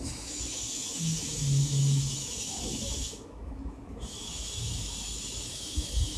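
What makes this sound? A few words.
DC motor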